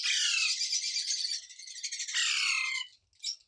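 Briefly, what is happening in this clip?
Ringneck parakeet chicks giving harsh, high begging calls, several at once, many falling in pitch, as they are hand-fed from a syringe.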